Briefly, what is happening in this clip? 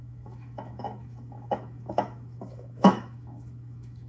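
Gloved hands packing wet, chili-coated napa cabbage kimchi into a large glass jar: irregular knocks and taps of hands and cabbage against the glass.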